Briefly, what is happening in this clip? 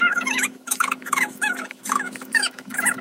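Close-up chewing of soft black sesame bread.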